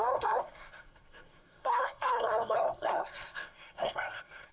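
Hunting dog barking in quick runs of several sharp barks, with breaks of about a second between runs.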